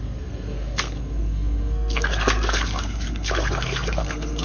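A hand sloshing and scrubbing a plastic mask in a tub of muddy water, with dense, irregular splashing from about two seconds in. A single click comes about a second in.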